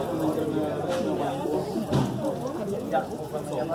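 Overlapping background chatter of several people talking at once, with no single clear voice, and one short knock about halfway through.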